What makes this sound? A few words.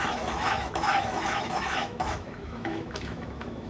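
stirring spoon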